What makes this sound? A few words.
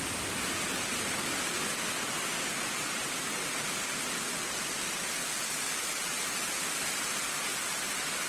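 noise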